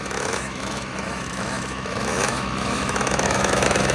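Small youth motocross bikes' engines idling and blipping together at the starting gate, a dense rattling drone that grows louder toward the end as the riders rev up.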